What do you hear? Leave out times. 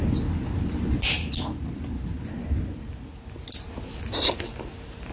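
Several short, sharp snips and clicks of thread being cut as bad stitches are unpicked from a mask seam.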